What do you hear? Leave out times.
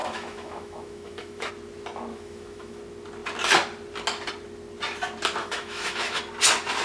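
A cardboard candy box being opened and a chocolate cross taken out of its wrapping.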